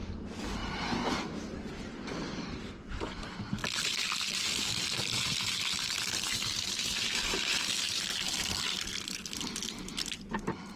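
Water being poured out of a dehumidifier's plastic collection tank: a steady splashing pour of about five seconds that starts a little after a few light handling knocks and breaks up into last spatters near the end.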